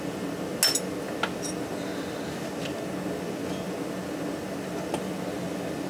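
Steady background hum, with a sharp metal clink about half a second in and a few faint clicks after it, as the rusted rear wheel hub of a 2005 Chevy Equinox is worked back and forth by hand to break it free of its rusted seat.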